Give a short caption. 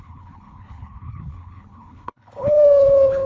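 A flock of seabirds, gulls, calling over and over in many short overlapping cries.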